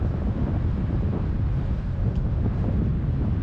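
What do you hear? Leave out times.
Wind buffeting the microphone.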